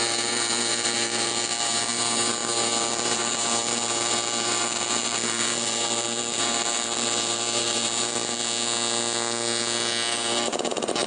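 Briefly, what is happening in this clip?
AC TIG welding arc on a preheated cast aluminum intake manifold.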